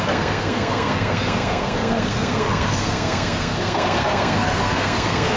Southampton Airport, Eastleigh District, UK - 051 Departure lounge